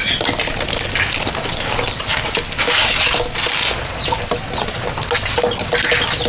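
Eggs being set one by one into an aluminium pot of water: irregular light knocks and clicks of shell against metal and against each other, with birds chirping faintly in the background.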